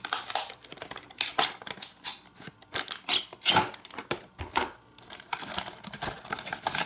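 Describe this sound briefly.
A cardboard toy box being cut open with a utility knife and its card insert handled: many small clicks and taps.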